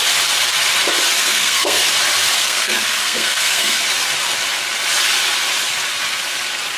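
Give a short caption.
Sauce sizzling in a hot nonstick frying pan just after water is added.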